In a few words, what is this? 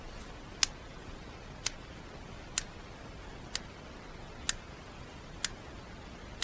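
metronome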